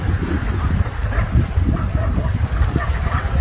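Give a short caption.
Steady wind rumbling on the microphone.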